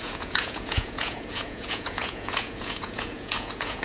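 Pepper mill being twisted to grind pepper: a run of quick dry clicks, about four a second.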